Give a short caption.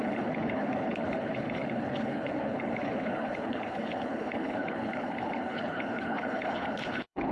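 Steady rushing jet noise from a regional jet touching down and rolling out along the runway.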